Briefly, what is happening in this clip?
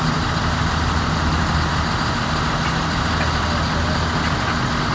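Diesel engine of a crawler crane running steadily, a low continuous drone with a constant pitch.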